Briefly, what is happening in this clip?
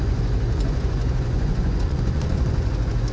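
Low, buffeting rumble aboard a sailboat under way.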